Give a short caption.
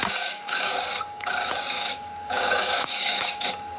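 Turning gouge cutting a spinning oak burl blank on a wood lathe.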